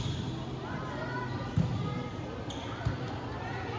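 Volleyball struck by hand: a sharp slap as it is served just after the start, then a louder hit about two seconds in and a couple of lighter hits as the rally is played. High voices call out between the hits.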